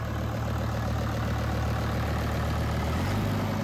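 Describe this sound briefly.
Kubota M125X tractor's diesel engine idling steadily.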